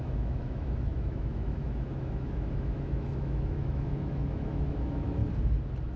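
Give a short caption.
Steady road and engine noise inside a Fiat Palio's cabin at highway cruising speed: a low tyre rumble under an even engine hum.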